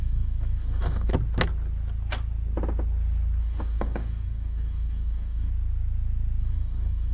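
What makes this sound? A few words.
music drone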